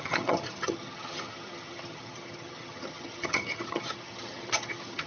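Computer cables being handled and fed through the back of a PC case: a few scattered light clicks and taps of cables and connectors against the case panel, over a faint low steady hum.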